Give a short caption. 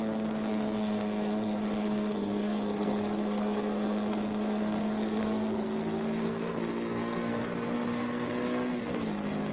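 1962 Matchless G50 single-cylinder four-stroke racing engine running hard at speed, heard from on board.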